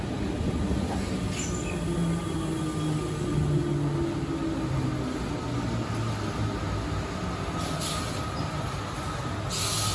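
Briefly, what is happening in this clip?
RER B MI79 electric multiple unit pulling into the platform and braking to a stop.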